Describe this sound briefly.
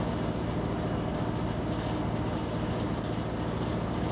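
Antique circular sawmill running without cutting: the spinning saw blade and its engine drive give a steady mechanical hum.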